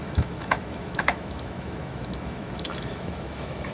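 A handful of scattered computer keyboard keystrokes, with a dull knock about half a second in.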